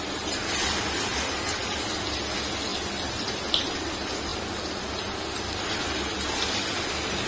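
Marinated chicken pieces sizzling as they fry in hot oil in a metal wok, a steady crackle with one sharper pop about three and a half seconds in.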